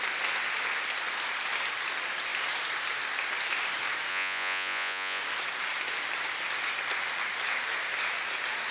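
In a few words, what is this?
audience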